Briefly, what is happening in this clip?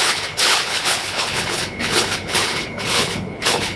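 Aluminium foil crinkling and rustling as hands press and crimp it tightly over the rim of a cooking pot, sealing it; a quick, irregular series of crackles.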